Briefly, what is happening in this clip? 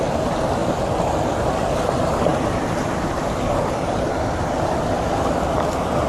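Steady rush of running water, with a few faint knocks.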